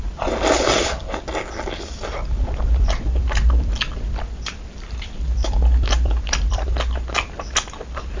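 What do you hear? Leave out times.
Close-up eating sounds of a person chewing a mouthful of rice and curry eaten by hand: wet chewing, lip smacks and many short sharp clicks.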